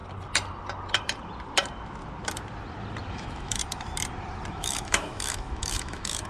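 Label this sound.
metal hardware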